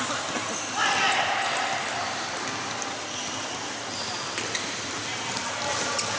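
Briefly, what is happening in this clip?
Table tennis balls repeatedly clicking off bats and the table in a hall, with voices chattering in the background. A couple of brief high squeaks stand out.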